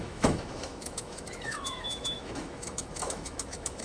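Curved chunker shears snipping a Westie's coat: a quick run of crisp metallic snips, several a second, from about a second in. Two louder knocks come near the start.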